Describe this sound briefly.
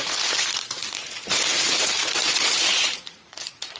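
Plastic bags and wrapping of a diamond painting kit being handled, crinkling in several bursts.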